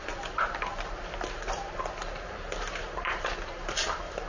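Ambience of a crowded pedestrian street: scattered footsteps clicking irregularly on paving, with faint, indistinct chatter of passers-by.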